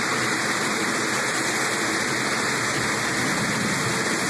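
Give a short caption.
Heavy, wind-driven thunderstorm rain pouring down.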